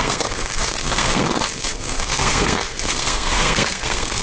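Hard ice being bitten and chewed, a dense run of cracking crunches.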